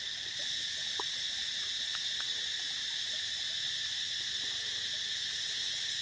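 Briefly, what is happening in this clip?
Steady high-pitched drone of forest insects that does not change.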